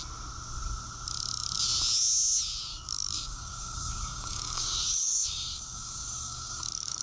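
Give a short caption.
Brood X periodical cicadas calling.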